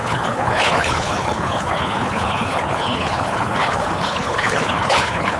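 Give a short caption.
Steady trickle of running water.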